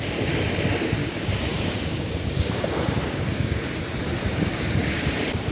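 Sea surf washing onto the shore, its hiss swelling and fading several times, with wind rumbling on the microphone.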